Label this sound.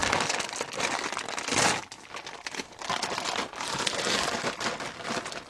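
plastic bag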